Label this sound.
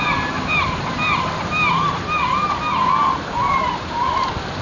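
call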